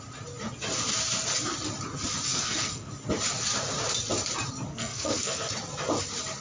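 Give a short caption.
Lumps of wood charcoal clicking and clattering against each other and rustling in a plastic bag as they are scooped up by hand for repacking, over a steady hiss.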